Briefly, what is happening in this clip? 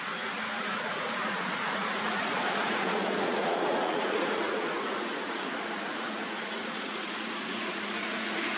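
Steady high-pitched insect chorus.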